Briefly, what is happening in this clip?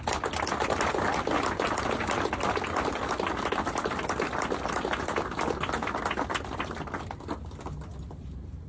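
Audience applauding with many hands clapping at once.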